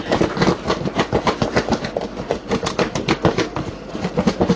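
Chicken wings being shaken in a lidded plastic food container to coat them in Parmesan garlic sauce: a fast, even knocking and rattling, several strokes a second.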